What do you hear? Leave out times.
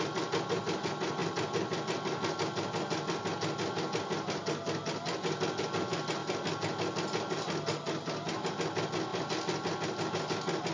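CNY E900 computerized embroidery machine stitching a design on a test run, its needle mechanism running in a rapid, steady rhythm.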